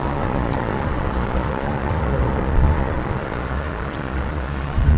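Wind rumbling on the microphone over a steady outdoor noise, with two brief low thumps about three and five seconds in.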